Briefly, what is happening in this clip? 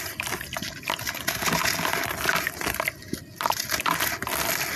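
A sandy, dusty block crumbled by hand into a basin of water: gritty crunching and crackling mixed with splashing and sloshing water.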